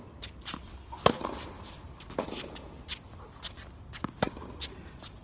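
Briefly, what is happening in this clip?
Tennis rally on a hard court: a run of sharp knocks from racket strings striking the ball and the ball bouncing on the court.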